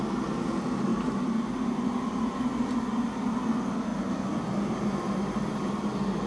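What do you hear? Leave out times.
Steady roar of commercial gas wok burners at full flame.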